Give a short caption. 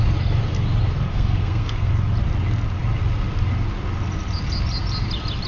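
Steady low rumble of wind and road noise while riding a road bike.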